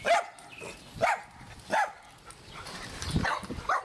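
Dog barking in short, sharp barks, about five of them, roughly a second apart.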